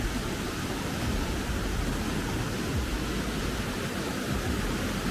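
Fast, shallow mountain stream rushing over stones in a steady, even rush of water.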